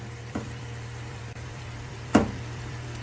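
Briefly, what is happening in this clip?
Metal spatula stirring and scraping a chicken curry in a metal kadai, with frequent small clicks of metal on metal over a low sizzle and a steady hum.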